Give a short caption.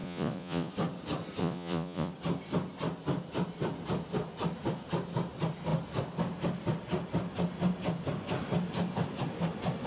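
German class 50 two-cylinder 2-10-0 steam locomotive starting a train.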